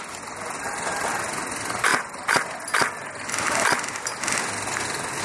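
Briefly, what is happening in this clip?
Airsoft gunfire: about six single sharp cracks at irregular intervals, with a low hiss between them.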